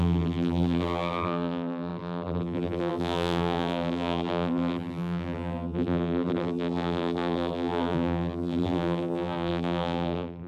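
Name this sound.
V8 engine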